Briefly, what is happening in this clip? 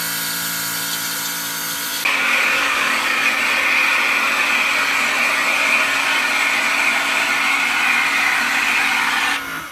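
Electric pressure washer running, its motor-driven pump humming steadily while the yellow 15-degree tip sprays water into a plastic bucket through a hole in the lid.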